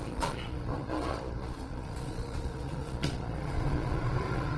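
A steady low hum with a few faint light clicks.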